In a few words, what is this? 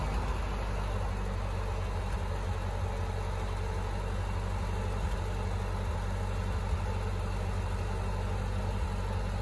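tractor engine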